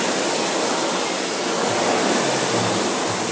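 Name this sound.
rowing machine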